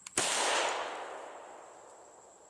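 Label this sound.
pistol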